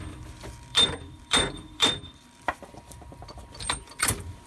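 Hammer blows on a rust-seized steel wheel hub on a Jeep Cherokee Dana 30 front knuckle: four sharp metallic strikes with a brief ring in the first two seconds, hitting to break the rust loose. Lighter metal knocks and one sharp clank follow as the hub is worked free by hand.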